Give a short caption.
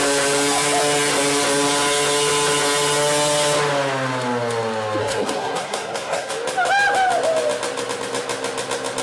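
Derbi Senda dirt bike engine doing a burnout.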